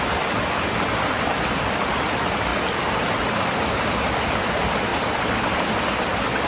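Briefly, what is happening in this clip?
Shallow mountain stream rushing over stones close by, with a small waterfall falling behind it: a steady, even rush of water.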